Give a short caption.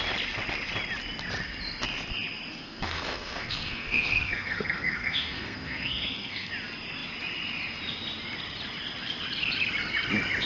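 Forest ambience of many small birds chirping and singing, over a steady thin high tone.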